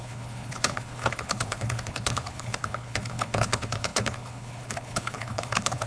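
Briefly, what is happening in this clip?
Typing on a computer keyboard.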